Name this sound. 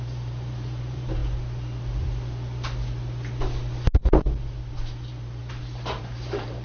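tabletop knocks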